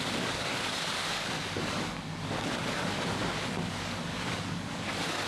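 Heavy wool coat rustling and brushing close against the microphone as it is swung on, a loud, even rushing noise.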